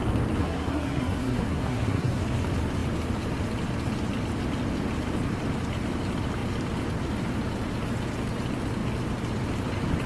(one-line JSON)
{"title": "大竹村, Dawu Township - Traffic Sound", "date": "2014-09-05 12:02:00", "description": "Traffic Sound, The weather is very hot\nZoom H2n MS +XY", "latitude": "22.46", "longitude": "120.94", "altitude": "15", "timezone": "Asia/Taipei"}